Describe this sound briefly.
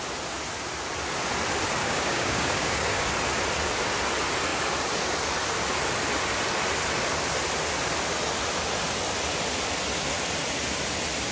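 Waterfall pouring over a rock ledge, heard from right at its brink.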